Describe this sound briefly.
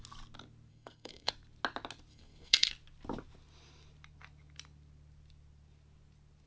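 A run of small clicks, knocks and clatters as a screwdriver, the metal fuel valve body and a plastic parts cup are handled and set down on a workbench.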